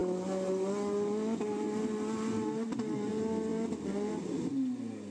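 Maruti Gypsy's engine held at high revs under load as the 4x4 climbs out of a muddy water pit, the revs steady for several seconds and then dropping away near the end.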